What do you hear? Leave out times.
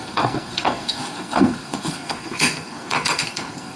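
Metal tongs clinking and knocking against a frying pan as sliced mushrooms, bell peppers and tomatoes are turned over.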